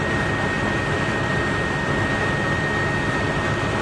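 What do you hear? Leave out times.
Helicopter in steady cruise flight, heard from inside the cabin: an even engine and rotor noise with a constant high whine.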